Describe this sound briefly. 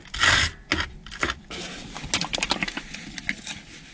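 Handling noise of a ketchup bottle's stuck plastic lid being worked at and opened: scattered sharp clicks and short scraping rustles.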